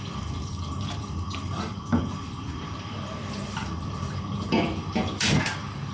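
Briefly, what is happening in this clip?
Gas stove burner being lit and burning: a few sharp clicks.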